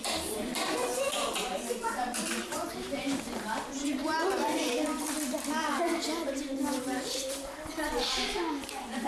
Leforest, France - Classe des CM2, Ecole Jean Rostand
Bruits de la classe des CM2 de Mme Monnier. Les élèves préparent leurs exposées et travaillent sur l'enregistrement de bruits pour un livre audio.
Sounds of the CM2 class of Mrs Monnier. Pupils are working on their exposes and the recording of sounds for an audio book.